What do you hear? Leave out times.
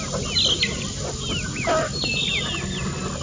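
A flock of free-range chickens clucking continually in many short calls.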